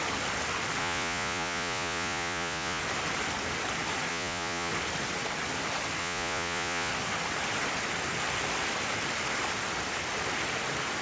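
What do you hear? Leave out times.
Steady, even hiss of water, rain or running water, unbroken throughout.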